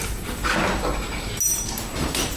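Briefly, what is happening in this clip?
A Weimaraner nosing and licking out his food bowl on a step stool, the bowl knocking and scraping in scattered bumps.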